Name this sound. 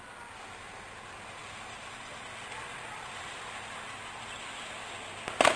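bang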